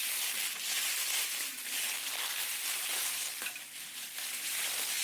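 Plastic bubble wrap crinkling and rustling as it is handled and pulled off a stack of dinner plates.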